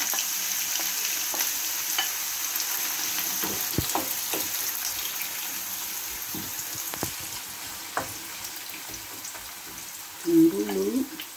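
Chopped onions sizzling in hot oil in a frying pan, the hiss slowly fading. A wooden spoon stirs them, clicking against the pan now and then.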